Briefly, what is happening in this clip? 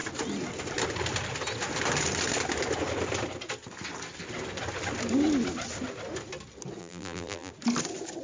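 Domestic pigeons cooing in their loft's wooden nest boxes.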